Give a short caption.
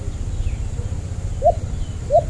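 A caged alimokon decoy dove cooing: two runs of short low hoots, each run speeding up as it goes.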